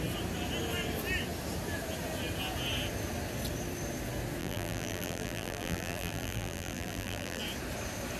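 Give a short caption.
A motor vehicle's engine running close by, a steady low drone, with people's voices over it.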